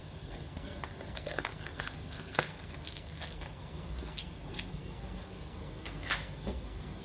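Hands handling a plastic supplement bottle of fish oil softgels: a scatter of sharp clicks and light rustles, the loudest about two and a half seconds in.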